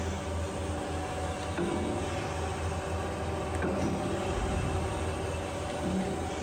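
Freeport SGS-1632AHD hydraulic surface grinder running its auto cycle: a steady hum from the hydraulic unit and motors, with two light knocks about two seconds apart as the table traverses.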